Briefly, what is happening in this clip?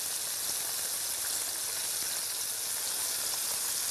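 Flour-coated chicken pieces deep-frying in a wide pan of vegetable oil held at around 150 degrees: a steady sizzle.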